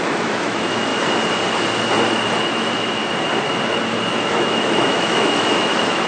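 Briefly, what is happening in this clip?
R160B New York City Subway train slowing as it pulls into the station: a steady rumble and rattle of the passing cars.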